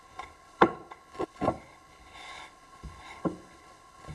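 Rolling pin rolling out a sheet of brioche dough on a floured worktop: several sharp knocks as the pin is set down and shifted on the board, with a soft rubbing as it rolls over the dough.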